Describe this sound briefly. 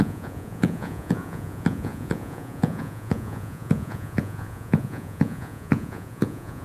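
A small ball being juggled on the feet.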